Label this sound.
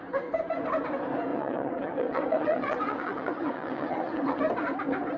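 audience laughter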